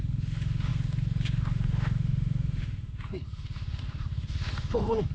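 A low, steady motor hum with a fine regular pulse, loudest in the first half. About four and a half seconds in, a short wavering voice-like call.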